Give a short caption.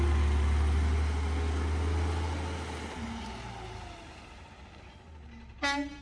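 Garbage truck's diesel engine revving.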